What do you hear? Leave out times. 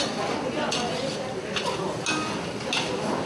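Metal spatula stir-frying noodles in a steel wok, scraping the pan.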